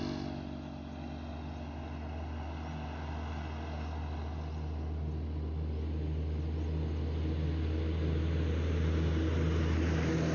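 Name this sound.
road traffic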